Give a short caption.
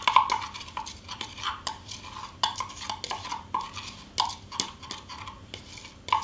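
Metal spoon stirring flock powder in a small glass jar, scraping and clinking against the glass in quick, irregular strokes.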